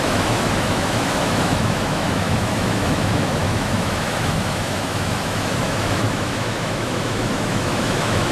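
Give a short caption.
Steady rushing noise of wind and heavy ocean surf from large breaking waves.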